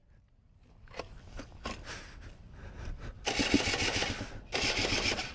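The flooded two-stroke engine of a KTM 300 supermoto being cranked over twice, about a second each time, with a rasping sound and no catch; the rider suspects the carburettor sucked in water. A few light knocks come first.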